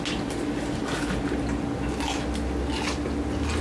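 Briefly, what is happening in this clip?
Close eating sounds of people eating crispy fried chicken and biscuits: scattered bites, crunches and mouth clicks.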